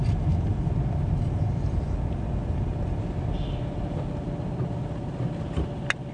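Car engine and tyre noise heard from inside the cabin: a steady low rumble that slowly gets quieter as the car slows. A faint click near the end.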